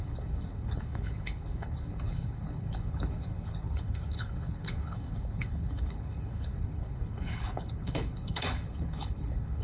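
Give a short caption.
A person eating noodles with a fork from a plastic takeout bowl: scattered soft clicks and scrapes of the fork against the bowl and chewing, over a steady low hum.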